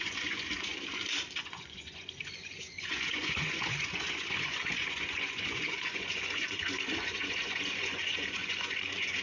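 Water running and splashing as a glass bottle is rinsed out. About a second in there is a sharp knock, then the water falls quieter for under two seconds before running steadily again.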